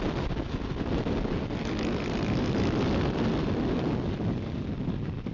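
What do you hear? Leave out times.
Dirt bike engine under way, easing off and picking up again several times.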